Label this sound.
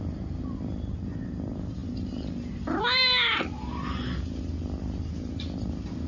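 cat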